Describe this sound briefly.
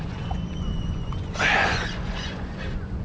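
Water rushing along a kayak's hull as a hooked jack crevalle tows it, with wind rumbling on the microphone.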